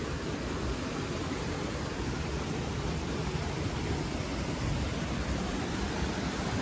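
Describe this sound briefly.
Steady rush of water from a rocky forest stream and waterfall cascades.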